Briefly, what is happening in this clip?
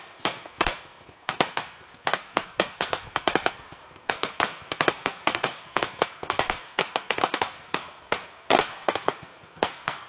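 Fireworks.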